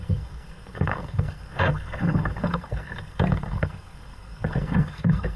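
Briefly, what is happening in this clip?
Kayak paddling: paddle blades dipping and splashing at an uneven pace, with water slapping the hull over a low rumble.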